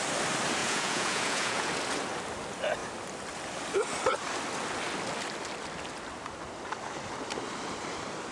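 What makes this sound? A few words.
sea waves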